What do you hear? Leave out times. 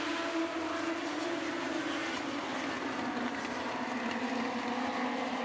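A pack of US Legend race cars, with Yamaha four-cylinder motorcycle engines, racing at speed around an asphalt oval. The engines run together in a steady din whose pitch rises and falls as the cars accelerate out of the turns and lift into them.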